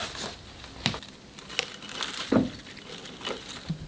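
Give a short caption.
Hands planting small shrubs among rocks in a terrarium: soft rustling of soil and leaves with scattered light taps and clicks.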